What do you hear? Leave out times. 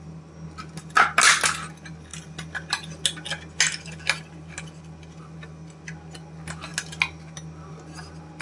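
Irregular small clicks, taps and clinks of a broken motorcycle headlamp being handled and knocked, shaking packed-in soil and bits of glass out onto a stone worktop. A few sharper knocks stand out.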